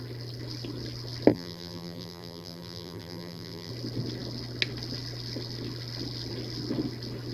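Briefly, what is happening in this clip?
Sound picked up by a microphone lowered 25–30 m down a 57 m borehole: a steady low hum under a trickling, water-like rush with scattered faint clicks.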